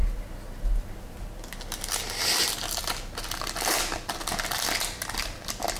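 Foil wrapper of a Panini XR football card pack crinkling and tearing in bursts as it is opened by hand, after a dull thump near the start as the pack is picked up.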